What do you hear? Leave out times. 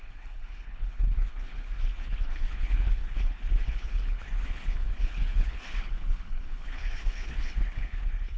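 Wind buffeting the microphone of a mountain bike camera as the bike runs fast down a dirt and gravel track.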